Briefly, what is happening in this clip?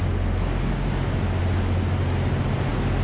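Boat engine running steadily with a low hum, over an even rush of water.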